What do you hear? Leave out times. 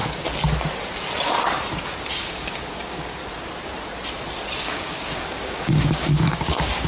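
Footsteps crunching over dry leaves, twigs and gravelly debris, uneven in pace.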